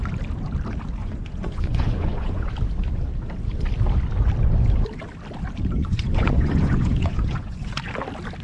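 Wind buffeting the microphone over the rushing water of river rapids: a steady low rumble that briefly eases about four and a half seconds in.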